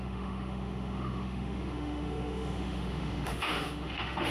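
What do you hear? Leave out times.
Scania R440 tipper truck's 13-litre straight-six diesel running on the road, with heavy wind and road noise from an outside-mounted camera.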